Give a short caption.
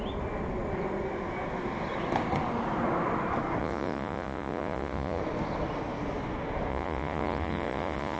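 Steady rushing wind and road noise on the microphone of a camera riding along on a bicycle.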